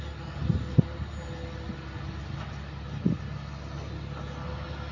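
Hitachi hydraulic excavator's diesel engine running steadily as the machine swings and raises its boom, with a few dull low thumps, the loudest about half a second in.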